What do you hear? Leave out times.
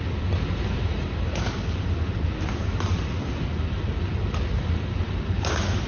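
Badminton hall sound: a steady low hum with about five sharp, separate cracks of racket hitting shuttlecock.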